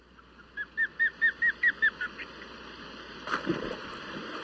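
Osprey calling: a quick run of about nine short whistled notes, each rising then falling. About three and a half seconds in comes a splash as the bird strikes the water.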